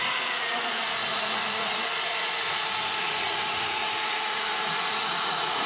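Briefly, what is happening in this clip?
Milwaukee M18 battery chainsaw running at full speed and cutting through knot-free hemlock: a steady high motor whine with chain noise, cutting fast without bogging down.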